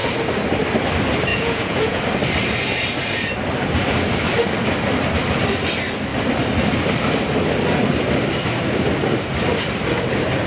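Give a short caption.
Coal train's hopper cars rolling steadily past, a continuous rumble of wheels on rail with clicking over the joints.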